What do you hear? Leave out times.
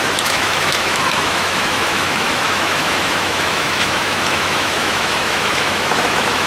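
A steady, even hiss.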